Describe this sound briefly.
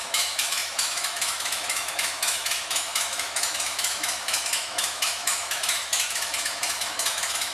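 1998 Harley-Davidson Sportster 1200's air-cooled Evolution V-twin idling through aftermarket exhaust pipes, a loud rapid pulsing that holds steady.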